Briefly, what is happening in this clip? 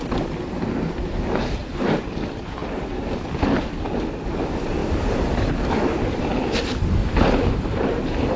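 Enduro mountain bike riding fast down a dirt trail: steady wind rushing over the microphone with the tyres rolling on the dirt, and sharp knocks and rattles from the bike now and then over bumps.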